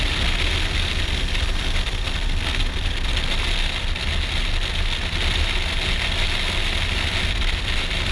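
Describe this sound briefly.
Suzuki V-Strom DL650XT motorcycle with its 645 cc V-twin engine riding along a city road, heard at a helmet-mounted camera with heavy wind and road rush over the engine.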